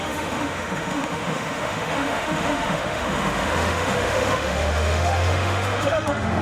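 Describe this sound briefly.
Trucks driving past one after another, their diesel engines running.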